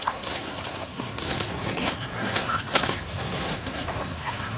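Plastic wrapping on a bale of coop bedding crinkling and rustling as it is pulled open by hand, with a run of crackles throughout. Chickens cluck softly around it.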